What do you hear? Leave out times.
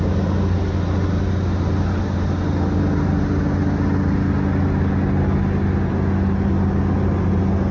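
Steady low machine hum with a few held tones and a noisy haze above them, running without a break.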